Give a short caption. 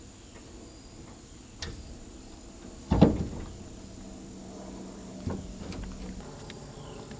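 A series of separate knocks and clunks from hands-on work, about six in all.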